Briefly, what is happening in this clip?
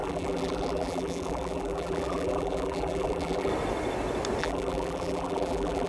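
Two DB class 218 diesel-hydraulic locomotives working in double traction, a steady drone with a low hum under outdoor noise.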